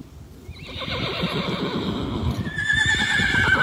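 A horse whinnying: one long, wavering call that starts about a second in and falls slowly in pitch.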